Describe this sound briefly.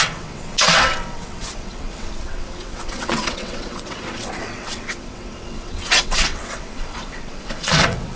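Iced blue crabs dropped into an aluminum crab steamer pot, clattering against the metal of the perforated basket: about eight sharp knocks, unevenly spaced, some with a brief metallic ring. Between the drops there is fainter rummaging as more crabs are picked out of a cooler.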